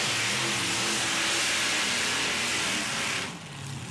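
Supercharged engines of a modified pulling tractor at full throttle dragging a weight-transfer sled. A loud, sustained engine sound with wavering pitch, which falls away sharply about three and a half seconds in.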